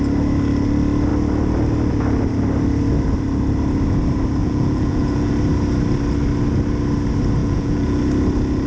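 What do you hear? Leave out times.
Single-cylinder dual-sport motorcycle engine running at steady cruising speed, heard from on board with heavy wind rumble on the microphone.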